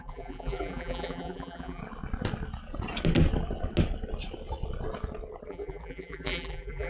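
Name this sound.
plastic parts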